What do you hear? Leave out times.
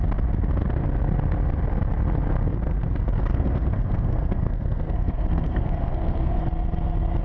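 Seven sports car's engine running hard on track, heard from its open cockpit.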